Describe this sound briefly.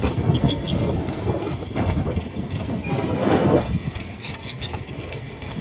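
A fishing boat's engine running steadily, with choppy waves splashing and slapping against the hull. Occasional short high squeaks come through the rumble.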